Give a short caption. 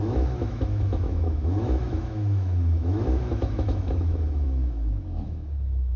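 VW Golf 7R's 2.0 TSI turbocharged four-cylinder blipped repeatedly from idle through an EVOX ValveTronic valved exhaust.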